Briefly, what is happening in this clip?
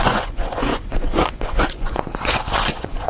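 Frozen foam ice being bitten and chewed, a dense run of crisp crunches and crackles in quick, irregular succession.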